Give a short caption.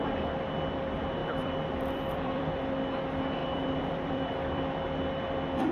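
Steady machinery hum from a large warship's side at the pier.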